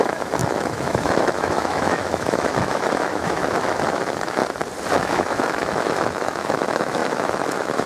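Steady rain falling, an even hiss of many small drop hits that runs on without a break.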